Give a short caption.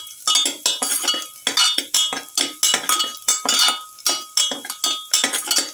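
Perforated steel spatula scraping and clinking against a stainless-steel pan in quick, repeated strokes, stirring garlic cloves frying in a little oil, with a light sizzle underneath.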